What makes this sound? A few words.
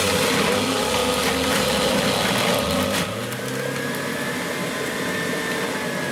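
seagull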